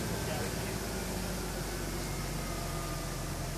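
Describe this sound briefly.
Fire engine running steadily while pumping water to a master stream, with a steady rushing hiss of water spray over a low engine drone.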